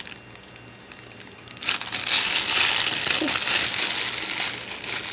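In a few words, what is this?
plastic packaging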